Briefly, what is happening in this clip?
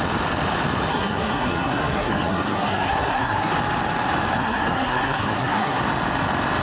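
Ural sidecar motorcycle's flat-twin engine running steadily at road speed, with wind and road noise. A faint pitch in the engine note drifts slightly up and down as the speed changes.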